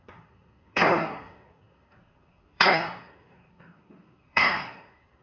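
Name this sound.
percussive strikes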